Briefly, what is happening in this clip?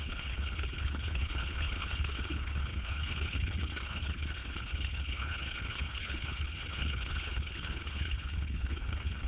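Cruiser motorcycle at highway speed heard from the rider's camera: loud, steady wind buffeting on the microphone over engine and road noise.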